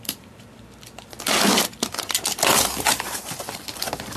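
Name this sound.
plastic wrap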